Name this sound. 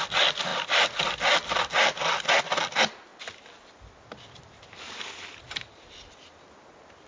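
hand saw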